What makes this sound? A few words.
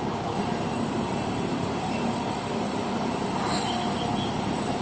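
diesel engine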